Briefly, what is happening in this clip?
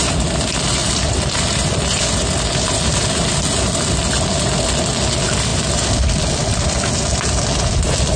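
Meat and vegetables sizzling steadily on a small camping griddle, with scattered clicks and scrapes of a metal utensil stirring the food on the griddle.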